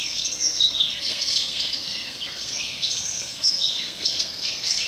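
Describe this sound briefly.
Several songbirds singing at once, with dense overlapping chirps and trills.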